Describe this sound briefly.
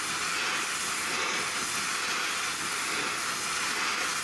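Gas torch flame hissing steadily against a steel tie rod.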